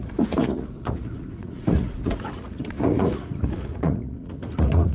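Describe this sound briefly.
Irregular knocks, clicks and rustling of fishing gear and clothing being handled in a boat.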